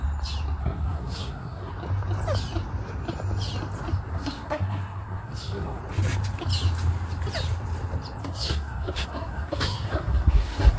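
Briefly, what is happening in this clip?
Outdoor wildlife chorus: many short, high chirps repeating steadily over a low rumble.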